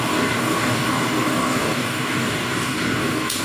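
Pork belly cubes frying in oil in a cast iron pot, a steady sizzle over a constant background hum, with a few sharp clicks near the end as the metal slotted spoon knocks the pot while stirring.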